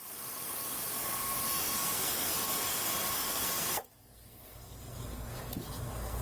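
Air ratchet spinning out an intake manifold bolt: a steady hissing whir with a thin steady tone that cuts off sharply about three and a half seconds in. Small clicks and knocks of parts being handled follow.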